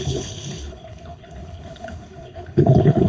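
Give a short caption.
Scuba breathing heard underwater through a regulator.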